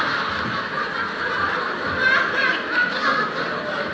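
A live audience laughing together, the laughter slowly easing off.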